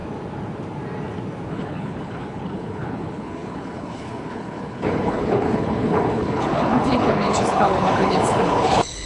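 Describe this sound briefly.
Metro train noise.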